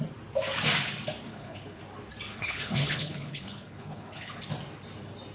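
Thick masala gravy bubbling under the glass lid of a covered kadai, a steady simmer broken by irregular louder splutters and pops.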